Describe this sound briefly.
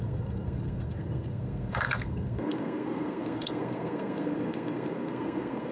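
Scattered small clicks and taps of screws and brass standoffs being fitted into a keyboard's switch plate by hand, over a steady low hum.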